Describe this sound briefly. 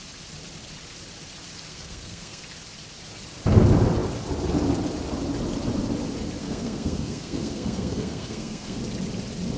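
Steady rain hissing, with faint low rumbles of distant thunder.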